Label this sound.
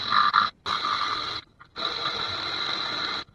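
woodworking tool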